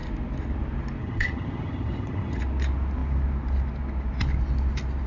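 Plastic pet nail clipper being handled, giving a few scattered clicks, the sharpest about a second in.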